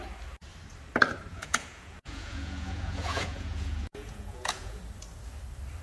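Handling noises from plastic oil-change gear, a funnel and an oil bottle: a few sharp knocks and clicks, the loudest about a second in, over a low steady hum. The sound breaks off abruptly several times.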